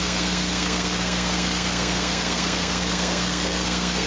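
Steady hiss with a low, constant electrical hum: the blank sound track of an old analog videotape.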